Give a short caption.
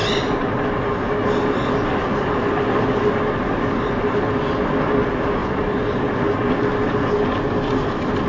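Bicycle tyres rolling steadily on asphalt, heard as constant road noise with a steady hum under it.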